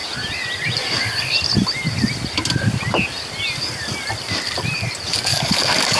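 A hooked pike splashing at the lake surface beside the boat, loudest near the end. Small birds chirp in the background throughout.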